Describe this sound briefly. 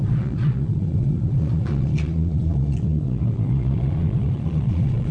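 Classroom room tone: a steady low hum with a few faint clicks.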